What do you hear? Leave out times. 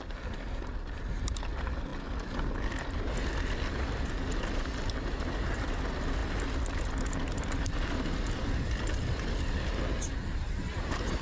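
Mountain bike descending a dirt and gravel downhill trail.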